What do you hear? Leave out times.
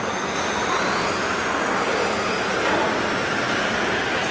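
Several RC model cars' electric motors whining, the pitch of each rising and falling as the cars accelerate, brake and corner on the track, echoing in a sports hall.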